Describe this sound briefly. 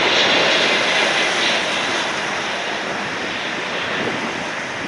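Jet engines of a four-engined Boeing 747 freighter on final approach, passing close by.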